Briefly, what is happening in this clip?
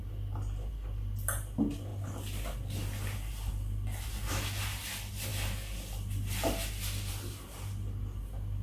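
Close-miked eating sounds: small mouth and chewing noises with a couple of sharp clicks.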